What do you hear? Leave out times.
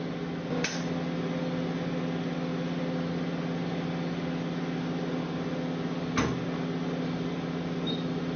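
Sharp metallic clicks and knocks, about eight spread across, as the sample canister and stirring paddle are handled on an RVA StarchMaster 2 viscosity analyser. Under them runs a steady mechanical hum.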